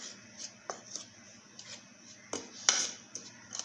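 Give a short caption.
Metal spoon stirring a dry flour mix in a ceramic plate, clinking and scraping against the plate in irregular taps.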